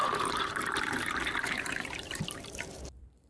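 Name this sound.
pouring liquid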